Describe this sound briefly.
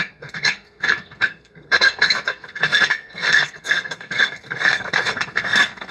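Glass globe of an old outdoor wall lamp being screwed back onto its metal threaded fitting.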